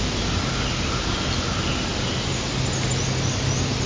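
Steady outdoor background noise with a low hum, and a few faint, high, quick chirps in the second half.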